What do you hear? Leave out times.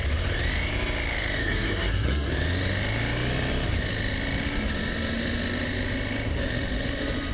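Adventure motorcycle's engine pulling away and accelerating, its note rising and falling in pitch as it gathers speed, with steady road and wind noise.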